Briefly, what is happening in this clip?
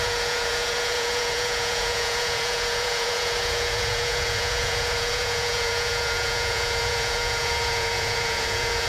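A steady low hum.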